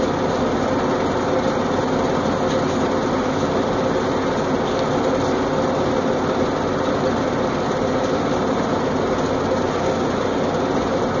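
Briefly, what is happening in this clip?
Steady mechanical hum with a faint held tone, even and unchanging.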